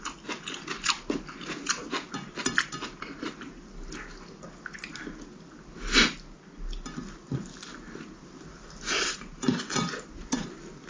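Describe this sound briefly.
A person chewing and biting crunchy food, with many small irregular crunches and clicks.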